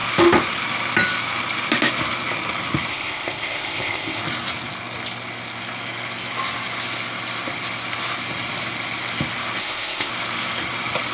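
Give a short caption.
Potatoes frying with a steady sizzle in a stainless steel pot while a silicone spatula stirs them.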